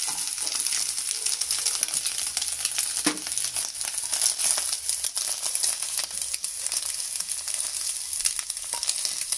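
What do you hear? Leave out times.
Scrambled eggs sizzling and crackling in hot oil in a nonstick pan as a wooden spatula pushes them around.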